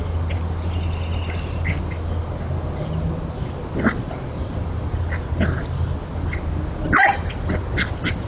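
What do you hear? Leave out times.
Mini Australian Shepherd puppy at play.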